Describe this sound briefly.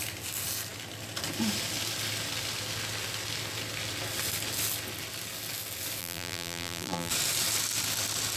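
Pancake batter sizzling in a four-cup pancake pan over a gas flame turned up too high, the pancakes scorching underneath.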